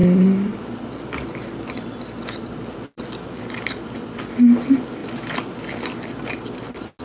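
A person chewing a bite of homemade avocado cheeseburger with her mouth closed, with faint scattered mouth clicks. A short hummed sound comes at the start, and two brief voiced blips about halfway through are the loudest moment.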